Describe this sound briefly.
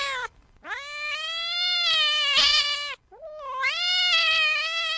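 A cat yowling angrily over and over.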